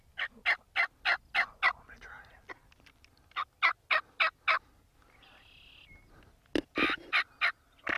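Turkey yelping: three runs of sharp, evenly spaced yelps, about three a second, with a short high note at the start and another about five and a half seconds in.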